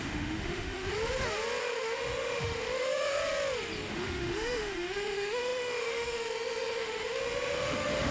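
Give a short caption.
Whine of a ZMR250 racing quadcopter's T-Motor 1806 2300kv brushless motors spinning HQ 5x4.5 props, heard from the onboard camera. The motors sound as several close tones whose pitch rises and falls constantly with the throttle, dropping off and climbing back up several times.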